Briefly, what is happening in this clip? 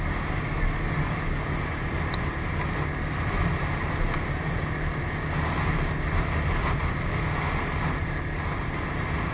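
Sport ATV engine running steadily while riding along a dirt road, with wind noise on the camera microphone.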